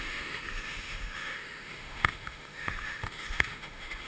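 Walking on packed snow while carrying a plastic foam sled: soft rustling and crunching, then several sharp clicks and knocks in the second half.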